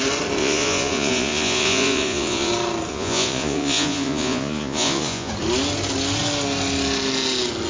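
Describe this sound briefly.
Several historic Lotus racing car engines running together, repeatedly blipped and revved in overlapping rising and falling notes as the cars move off one after another.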